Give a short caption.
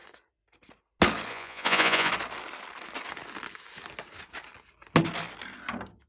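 Inflated latex novelty balloon being handled and let down: loud crackling and rubbing of the rubber.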